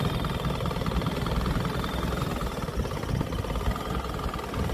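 Engine of a small wooden boat running steadily under way, a fast, even throb.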